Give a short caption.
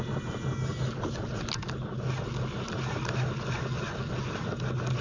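A boat motor running with a steady low hum.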